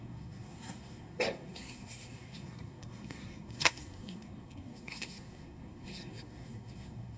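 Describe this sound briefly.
Cardboard LP record jackets being flipped through in a bin: faint rubbing and sliding of sleeves against each other, with a handful of sharper clicks and knocks.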